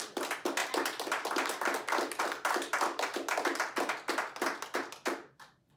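A small group of people clapping their hands, a fast irregular patter of many claps that stops abruptly shortly before the end.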